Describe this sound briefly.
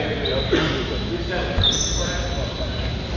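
Gym ambience during a basketball game: voices echoing in the hall over the thud of a basketball being bounced.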